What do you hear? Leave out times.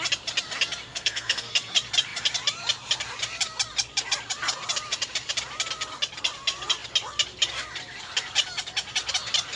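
Birds calling: many short chirps over a fast, continuous ticking chatter.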